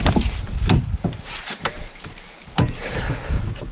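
1996 GMC Sonoma pickup's driver door being unlocked with a key, opened and climbed through: a run of clicks and knocks, the sharpest about a second in and just under three seconds in.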